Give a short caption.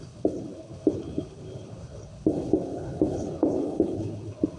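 Marker pen writing on a whiteboard.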